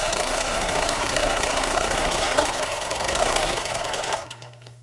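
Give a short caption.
Electric sewing machine stitching a seam through layered fabric.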